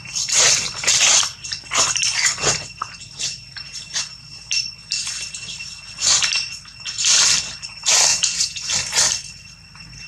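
Dry leaves crunching and rustling in irregular bursts, with a faint steady high-pitched whine underneath.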